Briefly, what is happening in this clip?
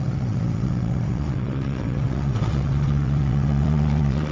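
Vehicle engine running while driving, a steady low hum with road noise. It grows louder and rises slightly in pitch.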